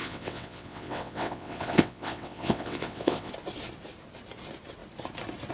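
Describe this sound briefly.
Paper and cardstock handled and folded by hand.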